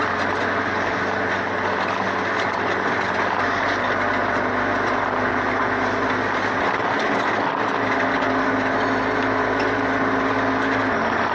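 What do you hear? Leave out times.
Ford Transit camper van's engine running while driving, with road noise and small rattles.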